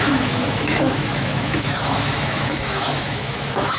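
Metal spatula scraping and turning grated bottle gourd halwa in a metal pan, about five scrapes, roughly one a second, over a steady sizzle as the halwa roasts in ghee.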